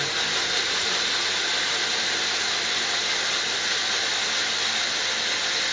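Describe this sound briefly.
Small personal blender running in two rounds.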